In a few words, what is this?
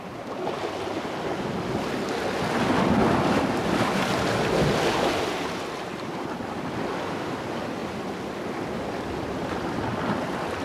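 sea waves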